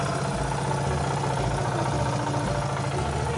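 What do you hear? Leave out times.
Suzuki DR350S single-cylinder four-stroke engine idling steadily, freshly rebuilt and just started for the first time.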